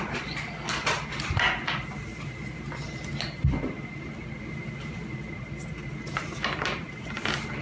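Pokémon trading cards being handled and flipped through by hand: a few scattered card snaps and light taps, with a dull thump a little before the middle.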